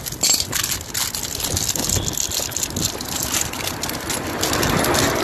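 Hands handling small electrical parts and tools: scattered light clicks and rustles over a faint steady background, with one sharper click about half a second in.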